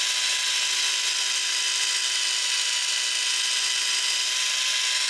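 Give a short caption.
Small long-neck polishing machine running at a steady speed with a high whine, its pad working a gloss-black engine cover panel.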